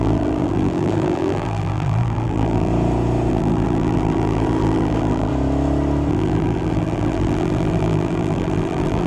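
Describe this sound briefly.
Honda CL175's small parallel-twin engine running while the motorcycle is ridden. Its pitch rises and falls as it speeds up and slows.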